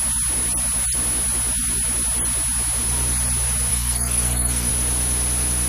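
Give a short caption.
Steady hiss with a low electrical hum, the noise floor of the recording between spoken lines.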